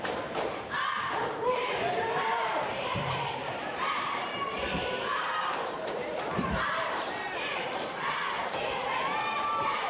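A basketball bouncing on a hardwood court with a few dull thuds, under the shouts and chatter of players and spectators.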